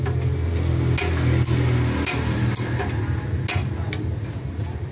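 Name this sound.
gas stove igniter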